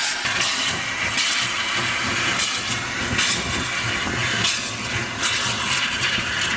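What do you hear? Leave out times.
Railway noise around a narrow-gauge train.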